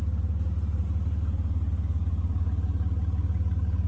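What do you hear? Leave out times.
2005 Jeep Wrangler TJ's 4.0 L straight-six engine idling steadily, a deep even rumble.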